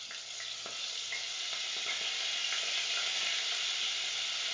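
Flour-coated calamari frying in hot olive oil: a dense sizzle that builds over the first second or two and then holds steady, with small pops and crackles through it.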